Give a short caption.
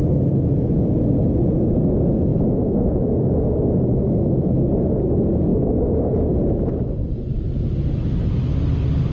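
Sport motorcycle riding along at low speed: steady engine rumble mixed with heavy wind noise on the rider-mounted microphone.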